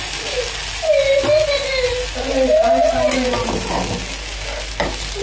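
A ghavan, a thin flour-batter crepe, sizzling steadily in oil on a non-stick pan. A few sharp clicks in the second half come from a steel spatula loosening the crepe's edges, with a faint wavering tone around the middle.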